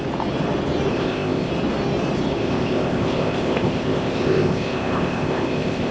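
Steady road and drivetrain noise inside the cab of a motorhome cruising at highway speed, a constant rumble and hiss with a low hum.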